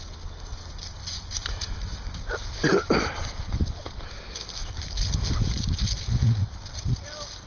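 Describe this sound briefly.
Belgian Sheepdogs at rough play, making scattered low scuffling and grumbling sounds as they chase and wrestle.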